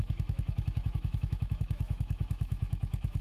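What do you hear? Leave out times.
Honda CB350 RS's air-cooled single-cylinder engine idling steadily through its stock exhaust, an even, rapid beat of firing pulses.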